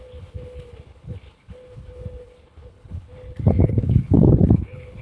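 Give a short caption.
Small birds chirping.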